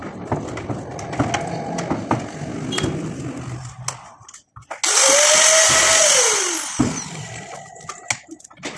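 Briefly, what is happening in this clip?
A handheld angle grinder with a sanding disc, shaping a wooden cricket bat blank.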